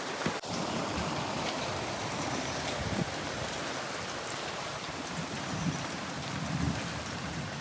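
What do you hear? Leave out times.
Heavy rain falling steadily, drops striking an umbrella held overhead, with many scattered sharp taps in the hiss.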